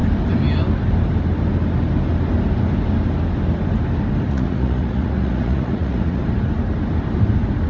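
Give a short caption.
Steady low road and engine rumble heard from inside a car cabin cruising at motorway speed.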